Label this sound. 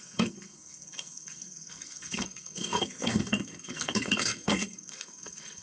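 knocking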